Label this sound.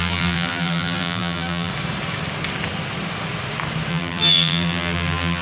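motorbike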